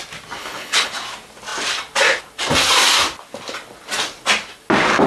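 Plastic tubs being handled, carried and set down on a worktable: a string of knocks and rustles, with the loudest knocks about two seconds in and near the end.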